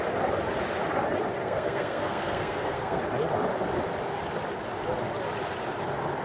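Steady rushing roar of distant Frecce Tricolori Aermacchi MB-339 jets, with wind buffeting the microphone.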